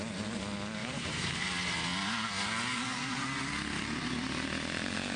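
Several vintage motocross motorcycles racing past, their engines revving with the pitch rising and falling as the riders work the throttle.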